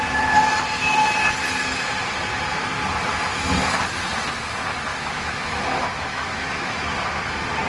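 Steady ride noise from the passenger seat of a moving rickshaw: road and wind noise, even and unbroken.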